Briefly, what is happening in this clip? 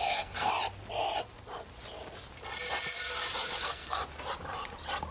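Muscovy ducks hissing at close range.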